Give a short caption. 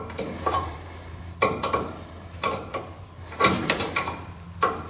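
Plastic zip ties being fastened around loose plastic air-line tubing.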